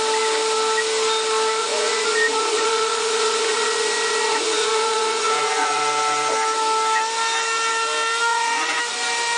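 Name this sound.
CNC router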